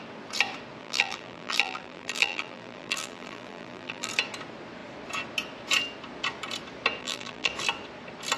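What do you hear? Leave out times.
A 13 mm ratchet wrench clicking in short, uneven runs of sharp metallic clicks as nylon lock nuts are tightened onto the studs of a bed-rack cargo foot.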